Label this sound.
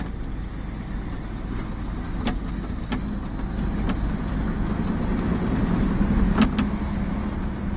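truck engine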